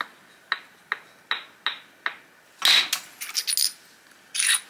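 Antler billet striking the edge of a stone biface preform in percussion flaking. A run of light, sharp taps comes about two a second, then a heavier blow about three seconds in, quick clicks after it, and another strong strike near the end.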